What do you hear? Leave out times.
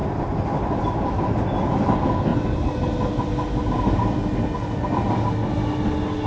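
Running sound inside a JR Kyushu 305 series electric multiple unit motor car: wheels rumbling and clattering over the rails, with the steady whine of its Toshiba VVVF inverter and permanent-magnet traction motors.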